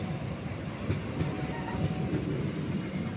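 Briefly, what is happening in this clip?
Indonesian passenger train's coaches rolling past on the rails.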